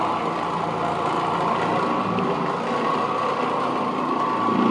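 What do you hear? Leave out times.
Oreck Orbiter orbital floor machine running with a steady motor hum while its bonnet pad works over carpet.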